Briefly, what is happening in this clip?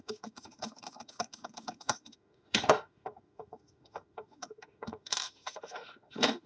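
Small screwdriver working the screw out of a Parallax servo's output shaft, a rapid run of small metallic clicks and scrapes.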